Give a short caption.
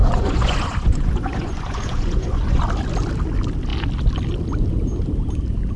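A kayak moving across open water: steady water and wind noise on the microphone, with occasional light knocks on the hull.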